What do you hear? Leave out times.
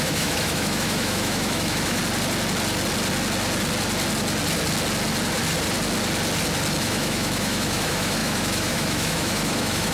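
An 8hp Briggs & Stratton single-cylinder engine on a 1979 Toro 826 snowblower, running steadily at an even speed.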